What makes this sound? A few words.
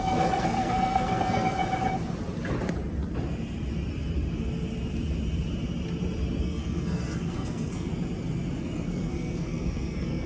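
train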